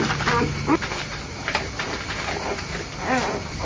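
Dog eating dry kibble and biscuits, with scattered crunching clicks. Short high animal cries, bending in pitch, come in the first second and again about three seconds in.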